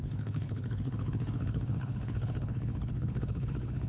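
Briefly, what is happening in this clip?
Pietenpol light aircraft's piston engine and propeller droning steadily overhead.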